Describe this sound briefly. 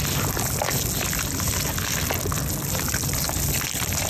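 Hands kneading and stirring crumbled red mud in a basin of water: the wet slurry squelches and sloshes with frequent small splats and pops, over a steady low background hum.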